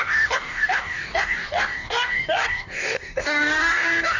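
A person laughing in quick short bursts, about three a second, broken about three and a half seconds in by a longer held cry.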